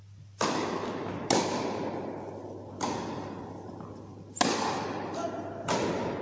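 Tennis rally in an indoor hall: five sharp pops of racket on ball and ball on court, about one to one and a half seconds apart, each ringing out in the hall's echo.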